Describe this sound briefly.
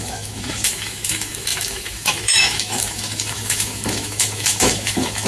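Dry coconut pieces frying in ghee in a small iron pan.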